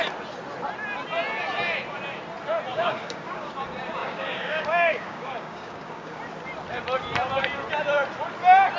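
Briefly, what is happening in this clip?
Distant voices shouting and calling across an open soccer field during play, coming in bursts with short lulls between them.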